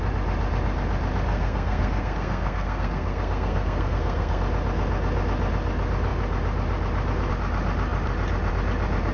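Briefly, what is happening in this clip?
Case 1070 Black Knight tractor's diesel engine idling steadily, with a deep even rumble.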